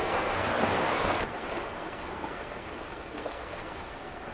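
Surf washing against the jetty rocks, with wind on the microphone. About one and a half seconds in, the sound drops suddenly to a quieter, steady wash.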